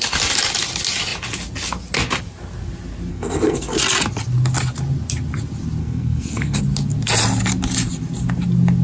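Trading cards and a clear plastic card sleeve being handled: soft rustling of plastic with scattered short clicks, the sharpest about two seconds in, as a card is worked into the sleeve.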